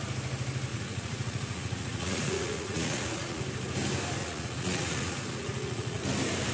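KTM Duke 250 BS6's single-cylinder four-stroke engine running through its stock exhaust, idling and then blipped several times from about two and a half seconds in. The note is subdued, which the owner regrets: 'pehle jesa sound nahi raha'.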